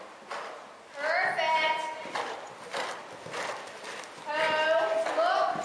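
Hoofbeats of a horse cantering on soft arena footing, a dull thud about every half second. A person's voice calls out twice, about a second in and again near the end, louder than the hooves.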